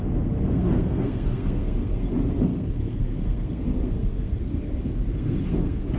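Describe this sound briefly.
Electric commuter train heard from the driver's cab: a steady rumble of wheels on rail.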